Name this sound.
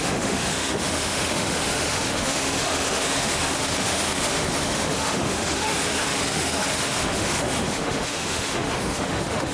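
boat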